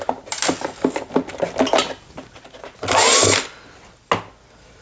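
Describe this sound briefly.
Makita 18-volt cordless drill/driver with a Phillips bit backing screws out of a plastic engine shroud in short runs, its motor whining up and down.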